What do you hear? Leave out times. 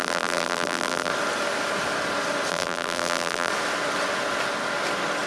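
Steady machine hum with several fixed tones over a constant wash of noise, typical of a water slide's pump and the water running down the slides.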